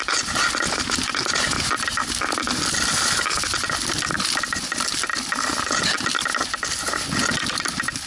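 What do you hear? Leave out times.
Mountain bike descending a dry forest singletrack: tyres rolling over leaf litter, dirt and roots, with a continuous clatter of rattling from the bike over the bumps.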